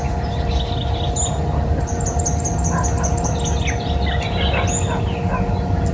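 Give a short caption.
Small birds chirping faintly.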